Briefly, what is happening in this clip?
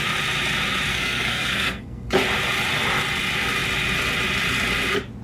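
Food processor running, blending fish surimi, tofu and egg into a smooth paste.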